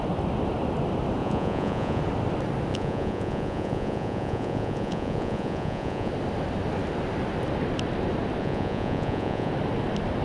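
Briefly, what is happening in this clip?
Pacific Ocean surf breaking on a wide, flat sand beach: a steady, low, rushing wash of waves.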